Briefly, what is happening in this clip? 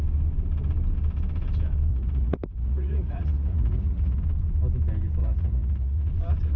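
Steady low rumble of a gondola cabin running along its haul rope, heard from inside the cabin, with faint talking.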